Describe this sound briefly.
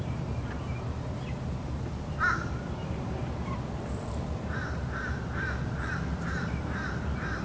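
Animal calls.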